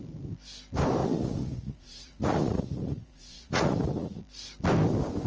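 Six forceful, distorted vocal blasts into a handheld microphone, about one every second and a quarter, loud enough to overload it.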